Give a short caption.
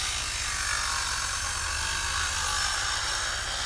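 Handheld angle grinder cutting into a stone block, running steadily under load with a high grinding whine.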